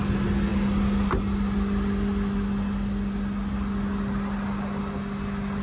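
A Ford F-550's 6.7-litre Power Stroke V8 turbo diesel idling, a steady hum over a low rumble. A single sharp knock sounds about a second in.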